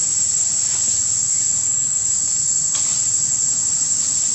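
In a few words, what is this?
insects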